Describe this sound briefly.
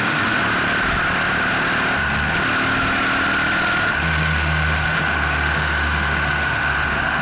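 Yamaha XT225's air-cooled single-cylinder four-stroke engine running steadily at cruising speed on the highway, loud, with wind noise rumbling unevenly over the microphone.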